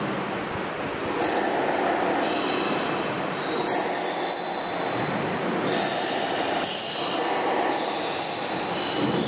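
Squash rally: court shoes squeaking in short high-pitched squeals on the wooden floor, with the sharp smacks of the ball off rackets and walls. The squeaking starts about one and a half seconds in and keeps coming through the rally.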